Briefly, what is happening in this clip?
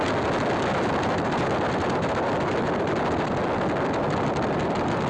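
Steady rush of wind and road noise from a moving car, heard at its open side window, with wind buffeting the microphone.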